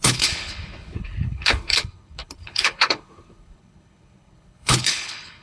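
Savage Mark II FV-SR bolt-action .22 rifle firing subsonic rounds, twice: each shot is a sharp, quiet snap followed about a sixth of a second later by the bullet striking a steel target. Smaller clicks between the shots are the bolt being worked.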